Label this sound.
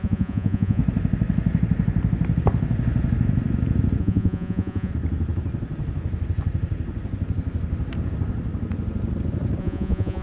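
vehicle engine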